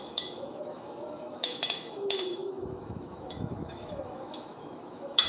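A metal spoon clinking against a bowl as spice powders are spooned in: a couple of light clinks at the start, three more around one and a half seconds in, and one near the end, each with a short ring.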